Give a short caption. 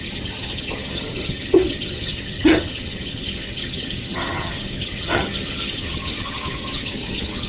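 Bathroom sink tap running steadily, with scattered small knocks and clinks at the basin.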